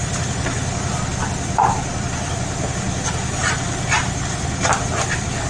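A wooden spatula scrapes and knocks against a kadhai while stirring a thick frying masala. There is one sharp knock about one and a half seconds in and a few lighter scrapes later on, over a faint steady hum.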